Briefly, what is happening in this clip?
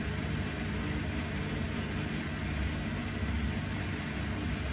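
Bosch Series 6 i-dos front-loading washing machine running its wash tumble: a steady motor hum under the swish of a load of wet fleece hoodies turning in the drum.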